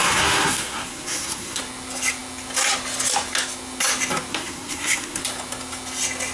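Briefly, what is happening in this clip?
Irregular clicks, knocks and rustles of hands handling a cassette deck and things on a workbench, some clicks sharp and close together like keys, over a faint steady hum.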